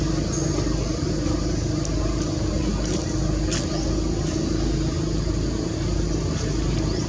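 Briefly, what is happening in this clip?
Steady low engine-like hum and rumble with a constant drone, with a few faint high chirps.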